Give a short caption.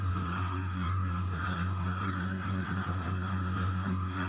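Multicopter's electric motors and propellers running steadily in flight, heard close up from the camera on the craft: a steady hum with a higher whine above it, wavering slightly in pitch.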